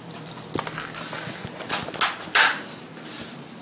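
A few sharp clicks or knocks, three close together about two seconds in, the last the loudest.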